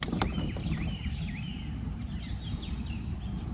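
A bird calling in a string of short whistled notes that dip in pitch and rise again, over a steady high drone of summer insects. A single sharp click comes near the start.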